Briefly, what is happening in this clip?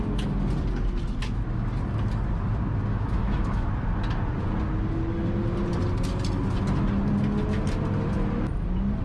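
BMW E46 track car's engine heard from inside the cabin under hard driving on a circuit. The engine note climbs and falls repeatedly.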